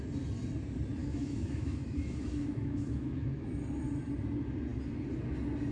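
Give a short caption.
Double-stack intermodal well cars rolling past at close range, a steady low rumble of wheels on rail with rattling from the cars.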